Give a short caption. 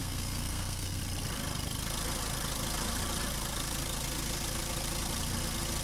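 Toyota Tarago van's engine idling steadily, just after being started.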